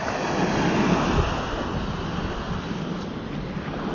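Ocean surf breaking and washing up a sand beach, with wind on the microphone; the wash swells about a second in.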